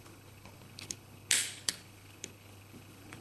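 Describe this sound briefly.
Plastic clips of a Huawei Y550 smartphone's housing snapping loose as a metal pry pick is worked along the seam, with small clicks and scrapes of the tool.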